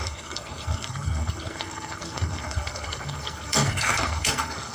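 Steel ladle stirring green vegetables in a steel karahi, with a faint frying sizzle. Near the end the ladle knocks sharply on the pan twice, under a second apart.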